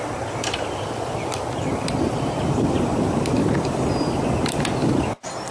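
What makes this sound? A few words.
golf club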